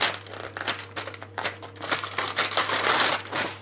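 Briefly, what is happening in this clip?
Paper rustling and crinkling, with many quick crackles, as a letter and its envelope are handled, opened and unfolded.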